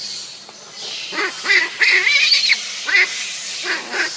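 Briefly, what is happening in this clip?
Macaques calling: a run of short, high-pitched calls in quick, irregular bunches, sometimes several close together.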